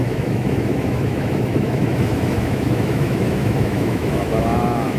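Shallow stream rushing over rocks, a steady wash of water.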